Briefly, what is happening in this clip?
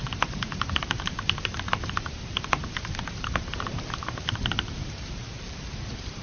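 Computer keyboard typing in quick runs of keystrokes over steady rain.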